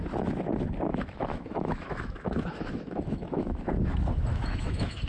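Running footsteps on snow-covered lake ice, about three steps a second.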